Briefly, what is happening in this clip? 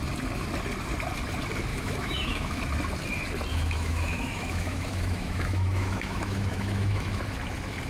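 Water trickling steadily, with a few short bird chirps now and then.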